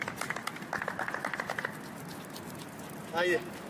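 A few people clapping briefly, a quick irregular run of sharp claps lasting under two seconds, followed by a short shouted call.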